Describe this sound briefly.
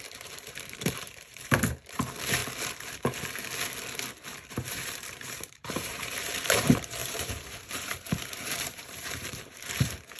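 Plastic poly mailer bag crinkling and rustling as it is handled and pulled open, with sharp crackles throughout.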